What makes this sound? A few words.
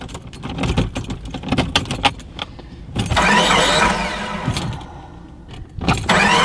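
keys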